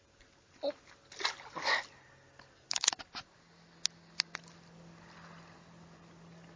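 Rustling and crunching of shoreline brush and hands handling a bluegill, with a few sharp clicks, then a faint steady low hum from about halfway through.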